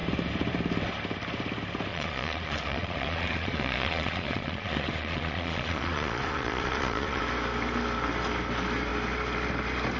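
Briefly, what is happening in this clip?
Motorboat engine running steadily underway, with water and wind noise.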